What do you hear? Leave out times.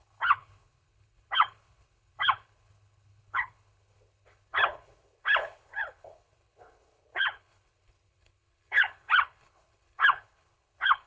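A small dog barking.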